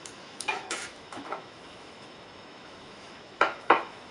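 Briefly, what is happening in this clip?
Hands handling yarn and small crochet tools at a tabletop.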